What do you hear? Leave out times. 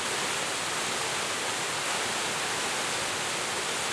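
Multi-tiered mountain waterfall cascading over rock ledges into a rocky stream: a steady, even rush of falling water.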